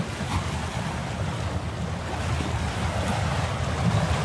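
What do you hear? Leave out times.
Riverside ambience.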